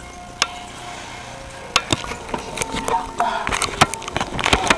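A series of sharp knocks and clicks: one at first, then a pair about two seconds in and several more close together near the end.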